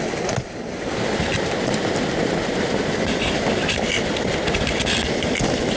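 Ice axe picks and crampon points striking frozen waterfall ice: a string of sharp hits, closer together in the second half, over a steady rustling noise.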